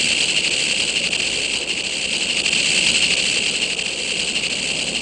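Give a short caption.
Western diamondback rattlesnake's rattle buzzing steadily.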